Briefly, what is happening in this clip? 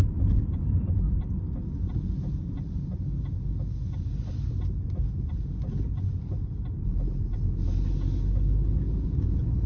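Opel Astra H being driven.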